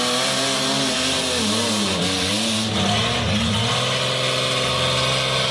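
Demolition derby cars' engines revving up and down, then running at a steady pitch from about halfway through.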